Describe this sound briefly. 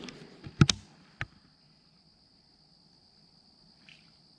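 A few sharp knocks and clicks from a baitcasting rod and reel being handled in a boat.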